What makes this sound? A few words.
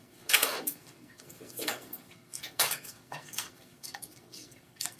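clicks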